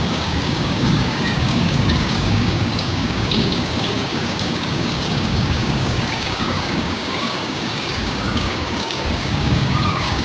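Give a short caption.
Steady heavy rain, with scattered drops ticking sharply on the glass window louvres.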